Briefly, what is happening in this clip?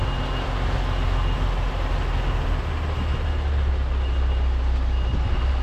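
Articulated lorry reversing.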